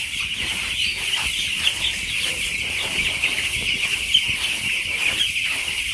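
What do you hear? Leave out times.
A large flock of chickens calling all at once in a dense, steady chatter, with a few louder single calls standing out.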